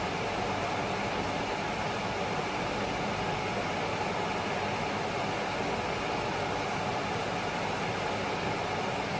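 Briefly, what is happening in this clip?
Numatic Henry vacuum cleaner running steadily, its motor noise unchanging.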